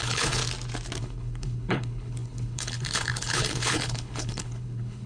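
Foil wrapper of a 2017 Bowman Chrome baseball card pack crinkling as it is handled and torn open by hand, with a few sharper crackles.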